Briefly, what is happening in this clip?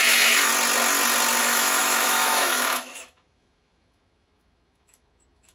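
Cordless power tool run in four separate bursts.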